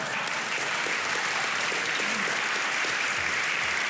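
Theatre audience applauding, a dense steady clapping that holds at one level.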